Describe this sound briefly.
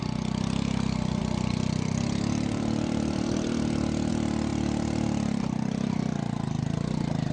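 Engine of the vehicle carrying the camera, running steadily as it drives.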